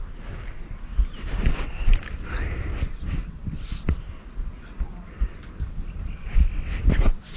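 Stones being handled and set on a mud-mortared stone wall: scattered knocks and thuds, with one sharp knock about three and a half seconds in and a cluster of heavier thuds near the end.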